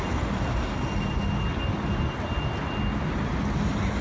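Street traffic: a steady rumble of passing vehicles, with a thin high tone that holds for about three seconds and then stops.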